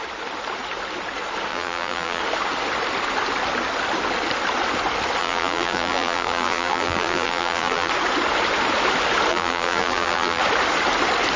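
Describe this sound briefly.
Steady rush of running water, like a small waterfall or spillover.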